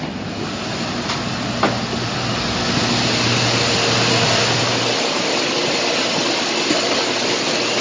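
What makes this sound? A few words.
factory machinery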